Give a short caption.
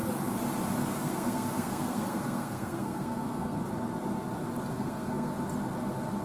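Steady cabin hum of a Boeing 757-232's Pratt & Whitney PW2037 engines at idle as the airliner taxis slowly toward the gate.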